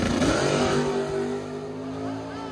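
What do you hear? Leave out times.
Chevrolet Vega drag car's engine heard loud from inside the cockpit, its revs rising, holding and falling several times as the throttle is worked.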